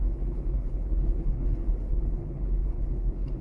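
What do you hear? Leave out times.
A Mazda3 driving, heard from inside the cabin: a steady low rumble of engine and road noise.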